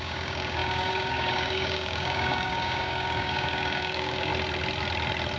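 Antique farm tractor engines running at idle, a steady low rumble with a few held higher tones over it.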